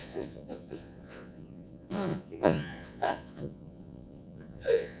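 Short cough-like vocal bursts from young men, three in a row about one and a half seconds in and one more near the end, with a few small clicks before them.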